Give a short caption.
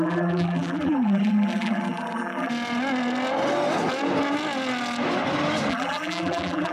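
Drift cars' engines revving up and down repeatedly as they slide through corners, with bursts of tire squeal.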